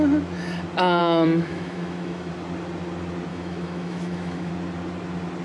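A woman's voice holds a wavering, drawn-out sound that stops under half a second in, and gives a short falling vocal sound about a second in. Then a steady hum with a few level tones runs on, from the room's air-conditioning vent.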